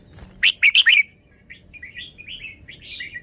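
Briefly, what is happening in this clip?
Red-whiskered bulbul singing.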